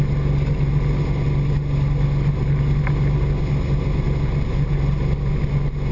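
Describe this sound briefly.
Motorboat engine running steadily at speed, a constant low drone, with the rush of the boat's wake over it.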